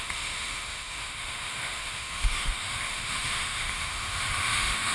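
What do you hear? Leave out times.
Wind and rushing water heard through a head-mounted GoPro as a kitesurfer's board skims over choppy sea, a continuous noise with low rumbling buffets. A few sharp thumps stand out.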